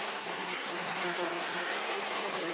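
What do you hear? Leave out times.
Engines of racing mini trucks running at speed together, a steady drone with slowly shifting pitch under a heavy hiss.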